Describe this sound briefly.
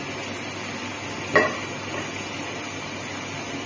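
Hot water and boiled bitter gourd pieces poured into a stainless steel colander.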